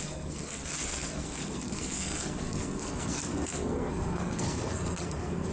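Thin plastic mailer bag and plastic wrap crinkling and tearing as they are pulled and handled, with a few sharp crackles.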